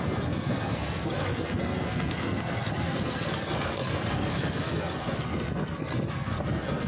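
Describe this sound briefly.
A vehicle's engine running and wind buffeting the microphone as it travels along a rough unpaved road. A steady, noisy rumble with occasional faint clicks.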